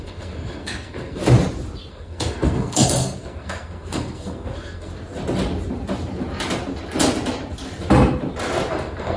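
Irregular knocking and clattering of objects being handled and set down, with the loudest knocks about one and a half seconds in, at about three seconds, and just after eight seconds.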